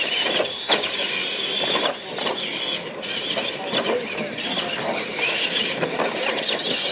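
Radio-controlled monster trucks racing flat out on a dirt track: a high, wavering motor and gear whine, with sharp knocks as the trucks land off the jumps.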